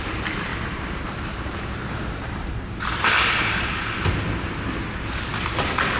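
A skate blade scraping across the ice in a sharp hiss about three seconds in, then fading. Underneath runs the steady low rumble of the ice arena, with a brief sharp click near the end, likely a stick or puck on the ice.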